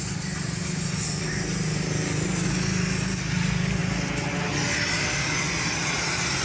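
A steady low machine hum, with a hiss over it that grows stronger about four and a half seconds in.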